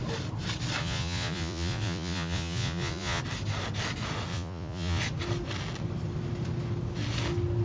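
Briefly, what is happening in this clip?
Cloth in a gloved hand rubbing along a steel katana blade, a series of long wiping strokes with brief pauses between them.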